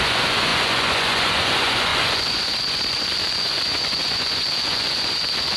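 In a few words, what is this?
static noise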